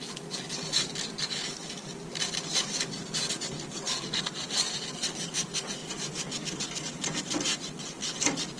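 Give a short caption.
Irregular rubbing, scraping and small clicks of hands working metal parts around the pilot and thermocouple inside a steam boiler's burner compartment.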